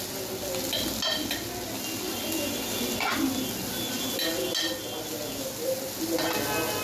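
Sliced vegetables sizzling in hot oil in a metal pot, stirred with a metal spoon that scrapes and knocks against the pot several times.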